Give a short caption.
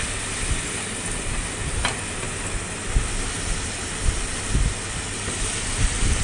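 Sliced onions and garlic paste sizzling steadily in oil in an aluminium kadhai over a gas flame, with occasional knocks and scrapes of a wooden spoon stirring them against the pan.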